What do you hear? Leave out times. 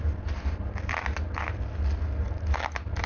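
A craft knife slicing and gloved hands tearing open a parcel of black plastic over bubble wrap: irregular crackling and crinkling of the plastic in short bursts, about eight of them, over a steady low hum.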